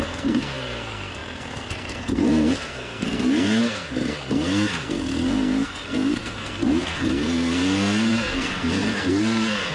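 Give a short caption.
Off-road dirt bike engine revving up and down over and over as the throttle is opened and closed.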